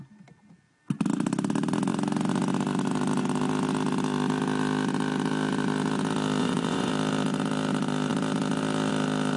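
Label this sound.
model airplane engine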